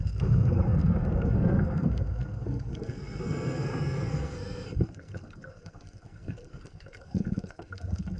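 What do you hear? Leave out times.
Underwater sound of a scuba diver breathing through a regulator.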